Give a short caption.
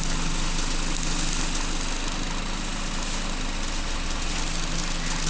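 Irisbus Citelis Line city bus diesel engine heard from inside the cabin, running steadily under way.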